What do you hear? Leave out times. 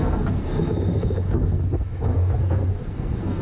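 Wind buffeting the microphone in a steady low rumble, over the rush of water along the hull of a J/24 keelboat under sail.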